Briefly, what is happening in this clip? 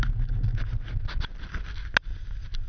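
Polaris RZR XP 1000 side-by-side's parallel-twin engine idling steadily.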